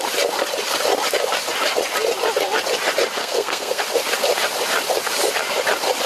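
Chicken wings frying in a wok, the fat and juices crackling and bubbling in quick, irregular pops.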